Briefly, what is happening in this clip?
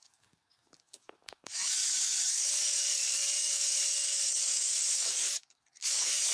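Cordless drill boring a hang hole through a wooden spatula handle clamped in a vise.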